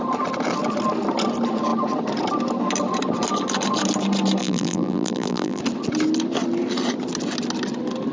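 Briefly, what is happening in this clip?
Socket ratchet clicking in a fast, dense run, sped up fourfold, as exhaust manifold bolts are backed out, with faint gliding tones underneath.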